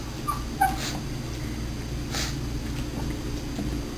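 A small dog gives a couple of faint, short, high whimpers about half a second in, straining to speak on command. A few soft breathy huffs follow over a low steady room hum.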